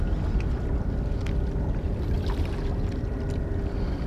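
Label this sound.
boat engine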